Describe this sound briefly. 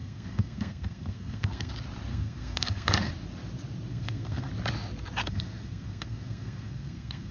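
Hand weaving on a small wooden frame loom: scattered light clicks, taps and rustles as a needle and yarn are worked through the warp threads, over a low steady hum.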